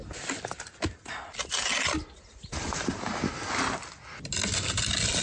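Steel trowel scraping and pressing wet cement mortar against a hollow clay brick, in several short scraping strokes with a sharp tap about a second in.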